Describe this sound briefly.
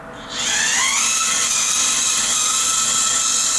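Axial SCX24 Bronco RC crawler's brushed electric motor and drivetrain whining as it drives.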